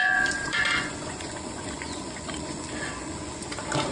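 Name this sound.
ladle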